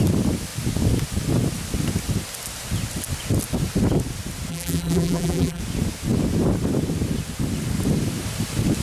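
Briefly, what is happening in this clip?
A nylon fishing net rustling and dragging on mud as it is handled by hand, over an uneven low rumble that swells and fades throughout.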